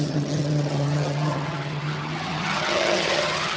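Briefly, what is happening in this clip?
Formula Ford 1600 race cars' four-cylinder engines running at racing speed as the cars lap the circuit, a steady high engine note.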